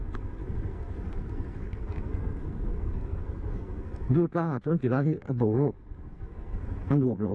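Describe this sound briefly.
Motorcycle riding along with its engine running, under a steady low rumble of wind on the microphone.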